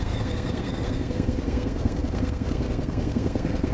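Helicopter in flight heard from inside its open-door cabin: a steady low drone of rotor and engine with a fast, even pulsing beat.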